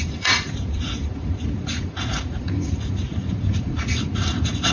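Stampin' Blends alcohol marker tip stroking over cardstock while leaves are coloured in: faint, short scratchy strokes. One sharp click about half a second in.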